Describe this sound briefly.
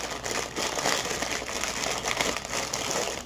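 Thin clear plastic bags of diamond-painting drills crinkling continuously as they are handled.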